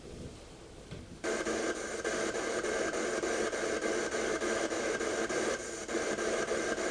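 Spirit box sweeping through radio frequencies: static hiss chopped into a rapid, even stutter, switching on abruptly about a second in, with a brief drop shortly before the end.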